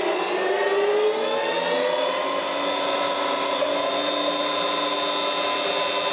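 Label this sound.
spindle moulder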